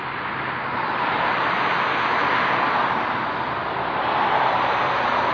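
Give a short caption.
Road traffic below: cars passing one after another, each a swell of tyre and engine noise that rises and fades.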